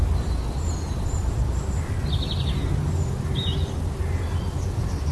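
Outdoor ambience: a steady low rumble with a few faint trilled bird chirps, two of them about two and three and a half seconds in.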